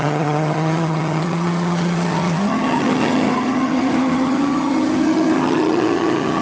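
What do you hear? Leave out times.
Motorboat engine speeding up.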